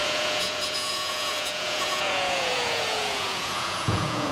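Electric angle grinder running against the sheet-steel patch panel, trimming it, with a loud hissing grind over the motor's steady whine. About two seconds in the grinder is switched off and its whine falls away as it winds down, followed by a knock near the end.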